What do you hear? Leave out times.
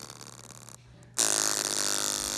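Small, damaged loudspeaker driven at full volume, putting out a harsh, distorted buzzing.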